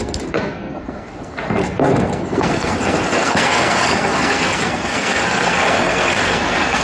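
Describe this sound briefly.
Fountain fireworks spraying sparks.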